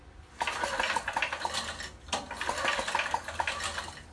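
Briggs & Stratton small engine pulled over twice on its recoil starter. Each pull brings a rapid metallic clattering and clicking, and the engine does not fire: it has lost spark.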